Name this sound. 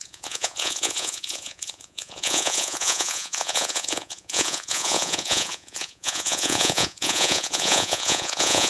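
plastic bag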